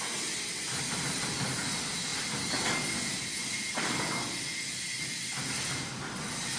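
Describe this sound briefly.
Steady running noise of factory machinery: a constant hiss over a low rumble.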